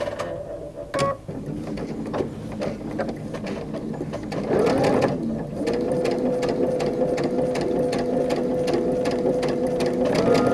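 Baby Lock Destiny sewing machine stitching a seam: slow, ticking needle strokes at first, then the motor whine rises about four and a half seconds in and it runs steadily at speed.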